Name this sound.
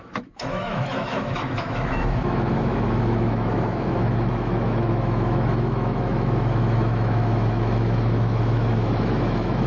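tractor engine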